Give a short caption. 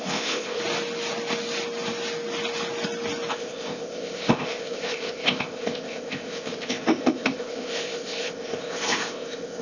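Paper napkins rustling and rubbing as they are pressed onto a rinsed, salt-cured salmon fillet to blot off moisture, with a few light knocks against the board. A steady hum runs underneath.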